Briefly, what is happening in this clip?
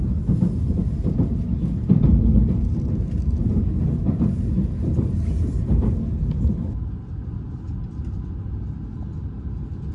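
Cabin sound of a Tohoku Shinkansen Hayabusa (E5 series) pulling out and gathering speed.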